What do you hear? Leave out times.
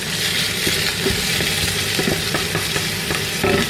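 Chopped garlic and red onion sizzling in hot oil in a stainless steel pot. A wooden spatula stirs them, knocking against the pot at irregular intervals.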